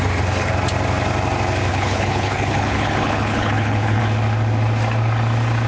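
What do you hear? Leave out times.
In-cab sound of a Scania 164L 580's 16-litre V8 diesel pulling away under load, its deep drone climbing and breaking off several times as it shifts up through the gears.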